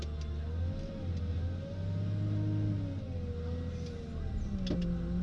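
Volvo L70F wheel loader's six-cylinder diesel engine running under load, heard from inside the cab, its speed rising about one and a half seconds in as the loaded bucket is raised, with a wavering whine over it and a few sharp clicks.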